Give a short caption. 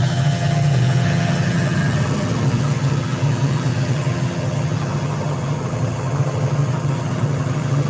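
Ariens Ikon XD 52-inch zero-turn riding mower running steadily while mowing, its engine growing louder and quieter as the mower passes back and forth.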